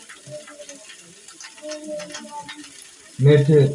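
Tinda and onions frying in a kadhai with a low sizzle, with light clicks of a spoon as turmeric is spooned in. A man's voice sounds briefly about three and a half seconds in.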